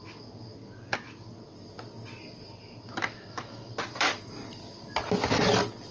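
Plastic blister-pack toy car cards being handled and shuffled in a cardboard case: scattered clicks and crinkles of plastic and card, a sharp tap about three and a half seconds in, and a denser rustle of cards being lifted near the end.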